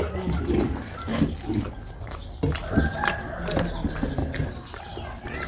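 Eating with the hands: fingers mixing rice and shrimp curry on steel plates, with chewing and lip smacks heard as a run of short, irregular clicks.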